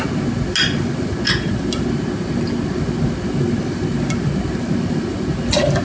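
A few light clicks of a stainless steel jigger and a glass liqueur bottle against a steel cocktail shaker while a measure is poured, the loudest about a second in, over quiet room tone.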